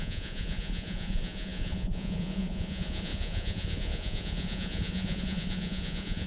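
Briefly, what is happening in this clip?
Recorded swift calls: a continuous, dense high twittering chatter. A steady low hum runs underneath.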